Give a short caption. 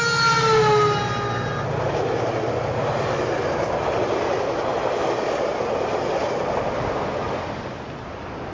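Diesel train horns blowing.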